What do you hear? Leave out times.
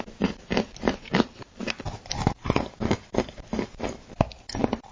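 Chewing and biting of shortbread cookies coated in clay paste and cream.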